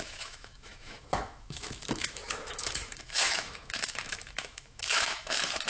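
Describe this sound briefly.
Wax-paper wrapper of a 1989 Donruss baseball card pack being torn open and crinkled by hand.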